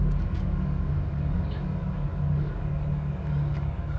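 A loud, steady low rumble with a slight pulsing and a faint thin tone above it.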